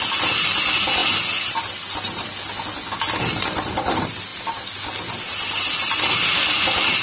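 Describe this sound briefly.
Fully automatic O-ring installing machine running: a steady high hiss of compressed air under a faint low hum.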